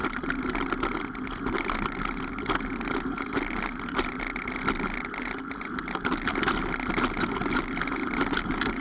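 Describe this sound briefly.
Mountain bike being ridden along a trail: a steady rushing noise with many small clicks and rattles over it throughout.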